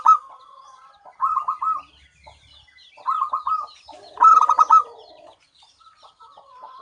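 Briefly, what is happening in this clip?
Zebra dove (perkutut) cooing.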